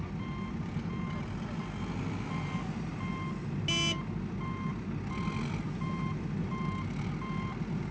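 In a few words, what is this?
reversing alarm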